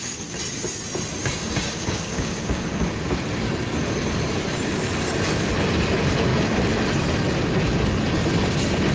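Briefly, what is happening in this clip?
Freight cars (tank cars, covered hoppers and boxcars) rolling past at speed: a steady rumble of steel wheels on rail with thin, high-pitched wheel squeals on and off.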